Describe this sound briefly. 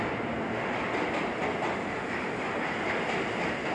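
An R160 New York City subway train on the track beside the platform: a loud, steady rumble of wheels on rail.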